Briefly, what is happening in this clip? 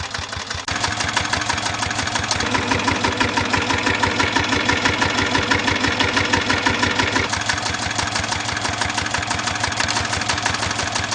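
Small Hatz diesel engine of a garden-railway field locomotive running with a steady rapid chug of firing pulses.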